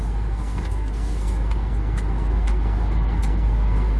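Steady low rumble inside a car, slowly growing louder, with a few faint soft clicks over it.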